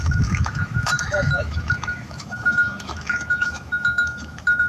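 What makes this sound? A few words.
animal bell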